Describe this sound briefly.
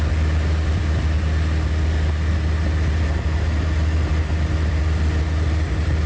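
Loud, steady drone of a Cessna 172's piston engine and propeller in flight, heard from inside the cabin.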